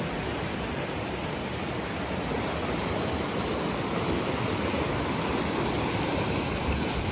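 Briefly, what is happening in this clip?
Shallow mountain river rushing and churning over rocks, a steady full white-water noise.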